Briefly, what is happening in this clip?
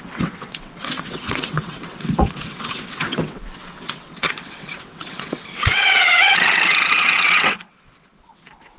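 Cordless drill whining up to speed and driving screws into wooden posts and planks.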